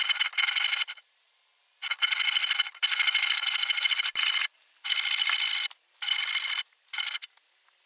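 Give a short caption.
Hand saw cutting into a squared log in runs of rapid back-and-forth strokes with short pauses between them.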